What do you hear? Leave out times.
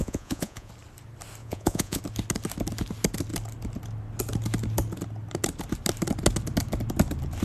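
Typing on a computer keyboard: a run of quick, irregular keystrokes with short pauses between bursts of words.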